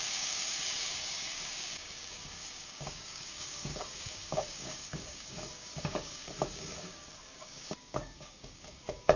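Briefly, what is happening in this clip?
Wooden spatula stirring and tapping minced lamb and ground walnuts in a nonstick frying pan, with scattered scrapes and knocks.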